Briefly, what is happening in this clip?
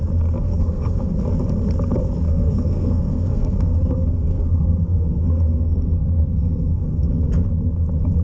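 Steady, loud low rumble of wind and rolling buffeting on the microphone of a bike-mounted camera as a cyclocross bike is ridden fast over a path, with faint ticks and rattles from the bike.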